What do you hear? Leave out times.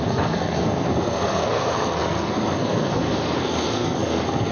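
Two-bladed light helicopter lifting off and flying away, its rotor and engine running steadily and loud.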